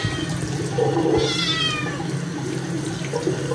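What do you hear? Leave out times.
Scottish Fold kitten meowing loudly over and over, protesting at being bathed, each meow falling in pitch.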